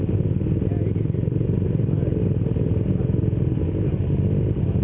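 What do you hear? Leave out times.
Car engine idling steadily close by.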